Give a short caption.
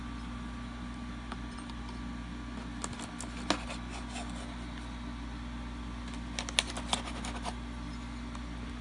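A knife working at a cardboard-and-plastic toy box to open it: a few scattered clicks and scrapes over a steady low room hum.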